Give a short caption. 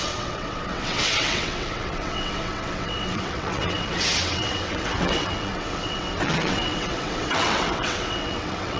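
Automatic concrete brick-making press line (QT6-15) running through its cycle.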